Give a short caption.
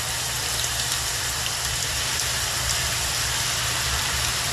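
Oil sizzling hard in a frying pan as gochujang sauce is poured over dried anchovies and stirred with a wooden spatula.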